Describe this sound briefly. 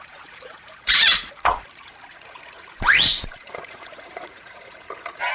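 Shallow stream trickling steadily over rocks.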